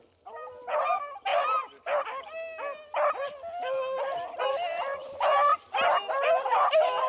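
Several rabbit-hunting dogs barking and howling together, many calls overlapping, after a brief lull at the start.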